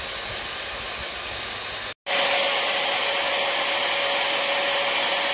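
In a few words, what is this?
rasp and drill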